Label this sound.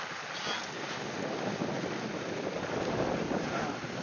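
wind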